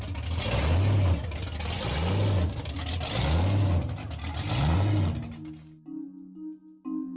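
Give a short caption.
A gasser drag car's 392-cubic-inch V8 running loud.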